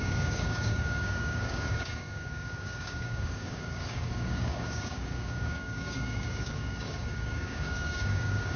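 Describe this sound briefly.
Steady drone of a longline fishing boat's engine and hydraulic machinery, with a constant thin high tone over it and scattered light metallic clicks from the longline snaps being handled on their rail.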